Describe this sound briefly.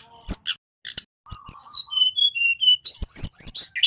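Male hill blue flycatcher singing.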